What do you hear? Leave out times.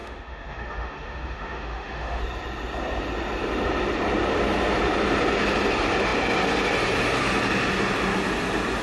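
Network Rail track maintenance machine DR 73113 approaching and passing close along the platform line.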